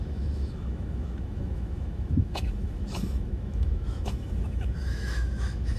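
Steady low rumble of a car's road and engine noise heard inside the cabin, with a few light clicks in the middle.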